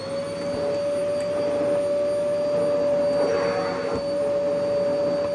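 Vax Power Stretch Pet bagless cylinder vacuum cleaner switching on. Its motor whine climbs to a steady high pitch within about half a second, then runs steadily as the combination floor head is pushed over carpet.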